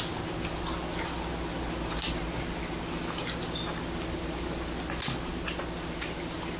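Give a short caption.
Close-miked chewing of breaded fish sticks: soft mouth sounds broken by a few sharp wet clicks and smacks, over a faint steady hum.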